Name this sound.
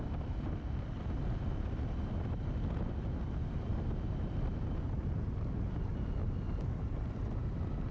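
vehicle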